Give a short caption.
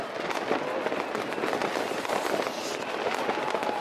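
New Year's Eve fireworks: many rockets and firecrackers going off at once, a dense, unbroken crackling and popping.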